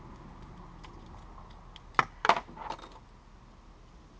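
Small hard plastic item clicking in the hands: two sharp clicks about a quarter second apart a little past two seconds in, then a fainter one.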